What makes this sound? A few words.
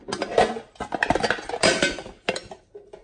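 plastic containers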